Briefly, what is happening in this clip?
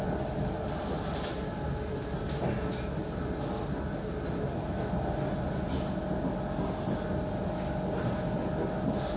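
Kawasaki Heavy Industries C151 metro train heard from inside the carriage while running at speed on the elevated track. There is a steady rumble of wheels on rail.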